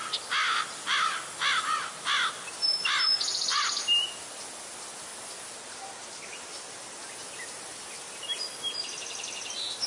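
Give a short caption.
Birds singing outdoors in repeated phrases of short sharp notes with higher chirps, in three spells.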